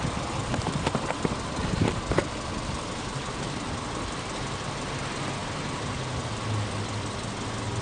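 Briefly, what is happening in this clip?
Subaru Forester's flat-four boxer engine idling with the hood open.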